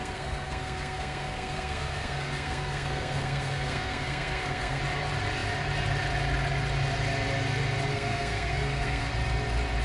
Estepona promenade, fountain
Estepona, sitting on pumping set between two fountains